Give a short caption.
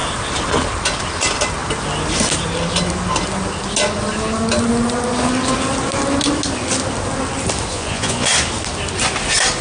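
Clinks and clanks of a cast-iron Dutch oven.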